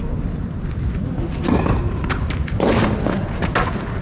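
Sharp single knocks of a tennis ball, about a second apart, starting about one and a half seconds in.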